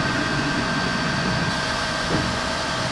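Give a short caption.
Snapmaker J1 IDEX 3D printer running a print: a steady fan hum with constant high tones, under stepper-motor whine that rises and falls in pitch as the print head moves back and forth.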